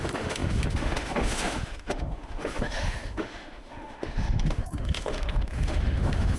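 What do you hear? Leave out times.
Mondraker Crafty electric mountain bike ridden over rocky trail: tyres crunching and bumping over stones, with the chain and frame rattling in an uneven clatter that swells and eases.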